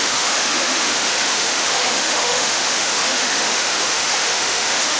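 Water rushing steadily, a loud, even hiss of flowing water.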